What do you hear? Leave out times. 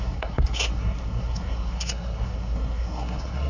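Low steady rumble of an idling vehicle engine.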